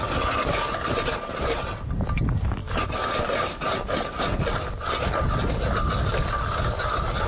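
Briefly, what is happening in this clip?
Manual hand-cranked ice auger boring into lake ice, its steel blades grinding and scraping steadily as it is turned.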